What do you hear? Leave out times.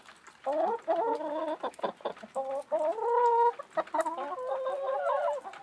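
A flock of hens clucking and calling to one another: a near-continuous run of short, bending clucks, with a few longer drawn-out calls mixed in.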